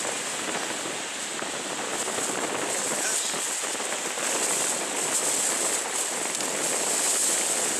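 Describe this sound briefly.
Steady wind buffeting the microphone over breaking surf on an open beach.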